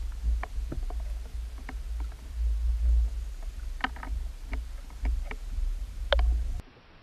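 Underwater ambience through an action camera's housing: a steady low rumble of moving water with scattered sharp clicks and ticks. It cuts off abruptly about six and a half seconds in.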